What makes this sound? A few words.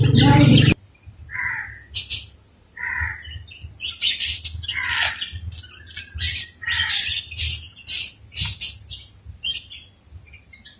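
bird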